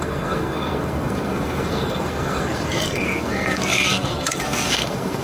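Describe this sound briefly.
Outdoor waterside background.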